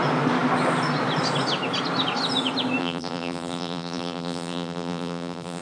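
Small birds chirping in the background: a quick run of short, downward-sliding chirps about a second in, with fainter high calls repeating throughout, over a steady low hum.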